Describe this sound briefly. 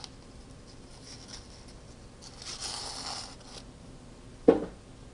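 Ribbon and a paper seed packet being handled.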